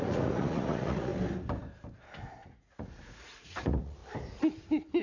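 A wooden pre-hung door in its jamb, with trim casing attached, scraping as it is dragged across the floor and into the rough opening for about two seconds. It is followed by a single knock of wood against the framing about three and a half seconds in.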